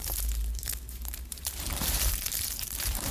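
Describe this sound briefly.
Hands crushing and crumbling dry, crispy recycled soap pieces and shavings: a steady crackling and crunching.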